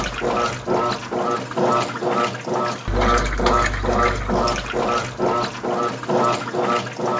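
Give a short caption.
Top-loading washing machine agitating laundry in water.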